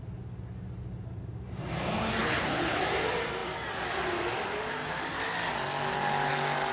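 A black SUV's engine at full throttle in a drag-strip launch. It runs steady at first, then about two seconds in it gets much louder as the car launches, and the engine note climbs, drops back at the gear changes and climbs again as the car pulls away down the strip.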